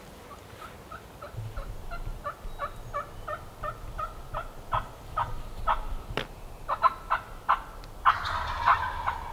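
Wild turkey yelping: a long run of evenly spaced yelps, about three a second and quickening toward the end, then a louder gobble about eight seconds in.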